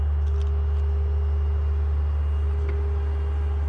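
John Deere 50G compact excavator running steadily while it digs: an even, low engine drone with a constant higher hum over it, and a couple of faint clicks.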